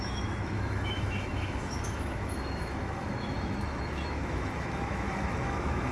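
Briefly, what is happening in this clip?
Steady background rumble of road traffic, with a few light metallic clinks from small engine parts being handled.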